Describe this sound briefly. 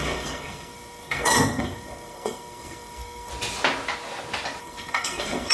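Kitchen utensils clinking and clattering against a stainless steel bowl and dishes in short separate knocks.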